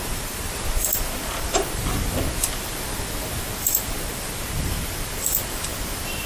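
Four faint computer mouse clicks, each a quick double tick of button press and release, spaced one to three seconds apart over quiet room tone.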